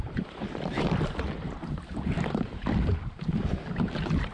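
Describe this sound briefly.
Packraft being paddled with a double-bladed carbon-shaft kayak paddle: the blades dip and pull through calm lake water stroke after stroke, splashing and dripping, with wind rumbling on the microphone.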